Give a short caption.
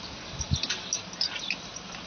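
Garlic pieces frying faintly in hot ghee in an aluminium wok.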